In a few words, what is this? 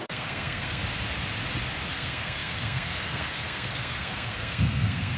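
rain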